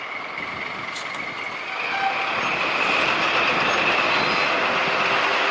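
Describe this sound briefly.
A freight train of two red diesel locomotives hauling tank wagons crawls past at walking pace, a steady high whine over engine rumble with occasional knocks.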